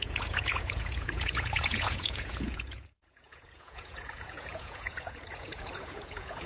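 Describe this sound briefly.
Water pouring from two plastic pipes and splashing into a muddy pit where climbing perch are caught, with many small splashes.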